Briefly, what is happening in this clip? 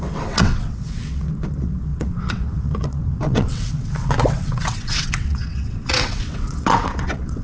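Scattered light knocks, taps and rustles of hands positioning wet paint protection film along the bottom of a pickup truck's fender, over a steady low hum.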